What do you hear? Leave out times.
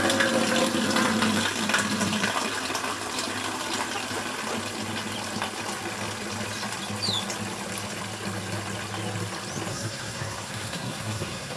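A thin stream of water from a tap spout pouring steadily into the narrow neck of a metal water jug, splashing as the jug fills.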